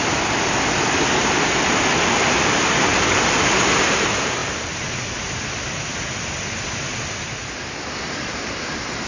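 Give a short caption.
Steady rush of fast-flowing water, a muddy creek running over rocks.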